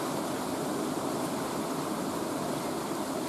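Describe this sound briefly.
Fast river water rushing over rocks, a steady, even noise.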